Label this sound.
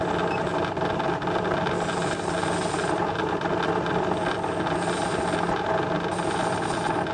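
lathe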